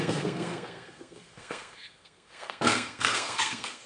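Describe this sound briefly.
Delta 16-inch variable-speed scroll saw running with its original, unreplaced blade-arm linkage.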